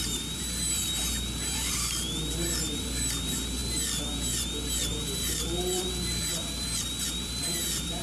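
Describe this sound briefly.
High-speed dental handpiece whining as its bur cuts a cavity in a tooth. Its pitch dips briefly over and over as the bur is pressed in with short intermittent strokes to even out the cavity's depth.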